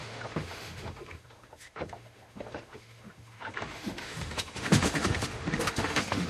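Hard western rock lobster shells knocking and scraping against a plastic cooler as the lobsters are handled, a string of clicks and clatters that gets busier and louder about four and a half seconds in.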